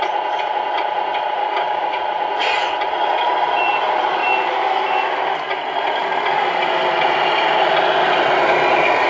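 Simulated truck diesel engine sound from the speaker of a Tamiya Scania R470 radio-control truck, running steadily. About halfway through, three short reversing beeps sound as the truck backs up. The engine sound grows louder near the end as the truck drives forward.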